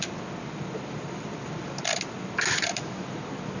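A few short computer mouse clicks over quiet room tone: one right at the start and a small cluster a little over two seconds in.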